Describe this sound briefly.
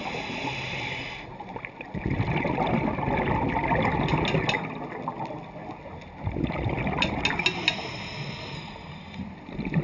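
Scuba diver breathing through a regulator underwater: a short hiss on each inhale.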